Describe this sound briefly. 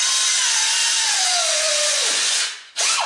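Air-powered cut-off wheel grinding through steel mounting studs, its high whine sagging in pitch as the wheel bites and climbing back as it eases off.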